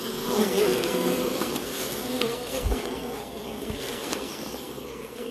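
Honeybees from an opened hive buzzing as a frame covered in bees is lifted out; a faint, continuous hum.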